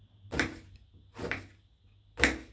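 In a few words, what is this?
knocking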